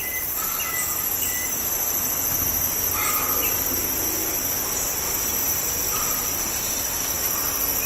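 Rainforest insects droning in several steady high-pitched tones, with short bird chirps every second or two. It all cuts off abruptly near the end.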